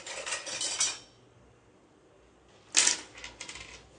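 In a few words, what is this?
plastic letters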